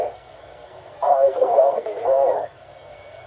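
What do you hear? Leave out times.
Automated voice of a NOAA Weather Radio broadcast reading the weather forecast through a Midland weather radio's small speaker. The speech comes in short phrases with brief pauses and sounds thin and narrow.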